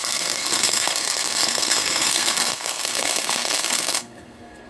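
Gasless flux-core wire-feed welder laying a bead on a steel fork brace: the arc gives a steady, dense crackle that cuts off suddenly about four seconds in.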